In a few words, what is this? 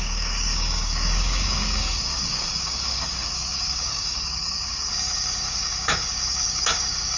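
truck engine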